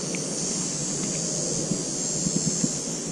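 Steady high-pitched insect buzz over a low steady rumble, with a few small clicks about two seconds in.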